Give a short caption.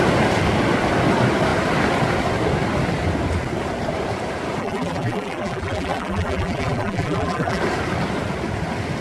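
Sea waves surging in against shoreline rocks.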